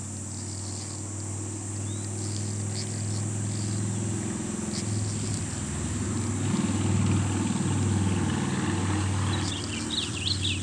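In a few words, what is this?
birds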